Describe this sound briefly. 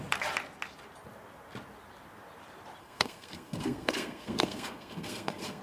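Platform tennis rally: sharp knocks of paddles striking the ball mixed with players' footsteps thudding and scuffing on the raised court deck.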